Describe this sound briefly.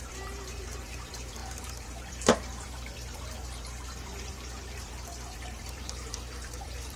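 Aquarium filter water trickling and dripping into the tank over a steady low pump hum, with scattered small drip ticks.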